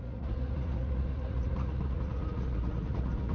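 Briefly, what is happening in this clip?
Land Rover Defender 90 driving over a rough, stony dirt track: a steady low rumble of engine, tyres and suspension with scattered small knocks and rattles.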